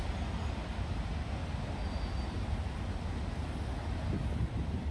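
Steady city traffic on a wet street, with a strong low rumble under it. A sharp click comes right at the start.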